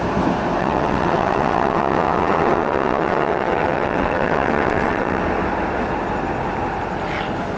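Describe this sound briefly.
DEMU (diesel-electric multiple unit) passenger train pulling out of the station.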